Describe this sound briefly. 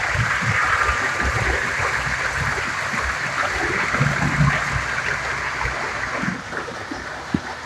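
HO-scale model train, an FS E444 electric locomotive hauling passenger coaches, running on the layout track: a steady rolling hiss of wheels on rails with a faint motor whine and irregular light clicking.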